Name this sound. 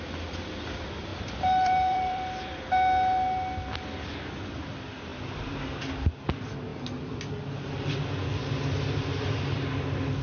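elevator chime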